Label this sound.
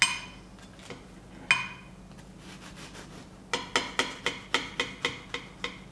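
knife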